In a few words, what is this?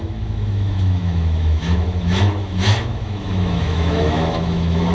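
race car engine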